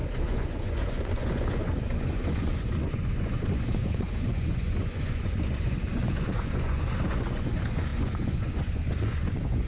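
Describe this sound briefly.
Wind rumbling over the microphone as a mountain bike rolls fast down a dirt trail, with tyre noise on the dirt and occasional clicks and knocks from the bike over bumps.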